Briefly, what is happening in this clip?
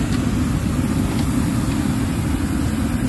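Small-engine balloon inflator fan running steadily and blowing air into a hot air balloon envelope during cold inflation.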